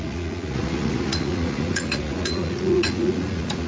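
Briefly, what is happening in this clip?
A metal spoon clinks against a white ceramic bowl while stirring cornstarch into water.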